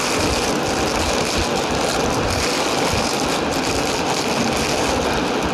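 Thin plastic bags crinkling and rustling steadily as hands open them and shift the packaged rusks inside.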